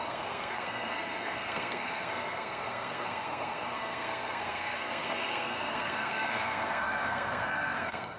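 Handheld electric heat gun blowing steadily with a faint high whine as it post-heats vinyl wrap film on grille trim. It stops with a click near the end and the blowing dies away.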